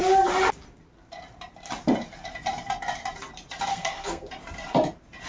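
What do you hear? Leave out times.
Manual work: irregular scraping and rubbing strokes, a few longer rasping strokes, and scattered sharp knocks.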